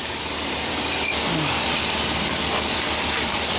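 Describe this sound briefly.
Earthquake XT air impact wrench hammering on suspension bolts as they are tightened.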